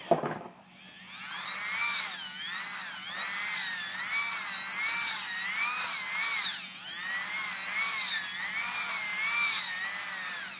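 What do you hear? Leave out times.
Microwave turntable synchronous motor spun by hand as a generator, whirring with a high whine that wavers up and down as the turning speed changes.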